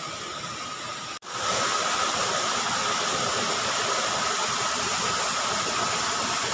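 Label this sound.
rain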